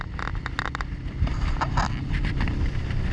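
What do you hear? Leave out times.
Motorcycle engine running under way, its pitch rising and falling with the throttle, with wind buffeting and crackling on the microphone.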